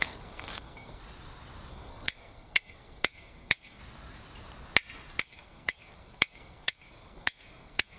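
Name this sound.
fire steel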